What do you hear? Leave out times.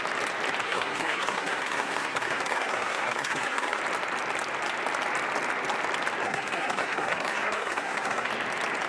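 A concert audience applauding.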